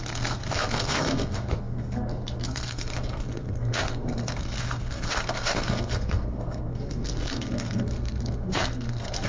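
Trading cards and card packs being handled on a table: irregular clicks and light taps, with several sharper snaps spread through.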